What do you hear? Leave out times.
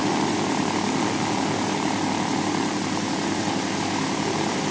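The twin Pratt & Whitney R-1830-90 Twin Wasp fourteen-cylinder radial engines of a Douglas DC-3 Dakota (C-47B), both running steadily on a ground run.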